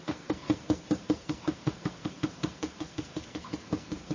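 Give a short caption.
A brush dabbing paint through a plastic stencil onto a journal page.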